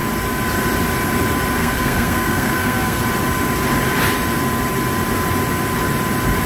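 Traub TNL-26 CNC Swiss-type lathe running through a single-point threading cycle on the main spindle: a steady machine hum with a constant high-pitched whine, and a brief hiss about two-thirds of the way through.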